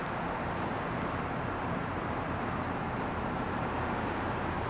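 Steady, even roar of distant city traffic with no distinct events.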